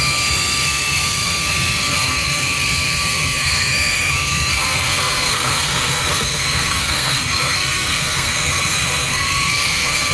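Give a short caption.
Small rotary tool running steadily at low speed, its spinning bit grinding at the plastic wheels of a model-railroad wheelset to take off moulding flash.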